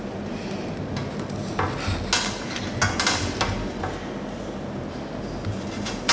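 Small clicks and scrapes of a silicone watch strap being worked into the slot of a smartwatch case, a cluster of sharp ticks about one and a half to three and a half seconds in and a louder click near the end. The strap's second end is not sliding in.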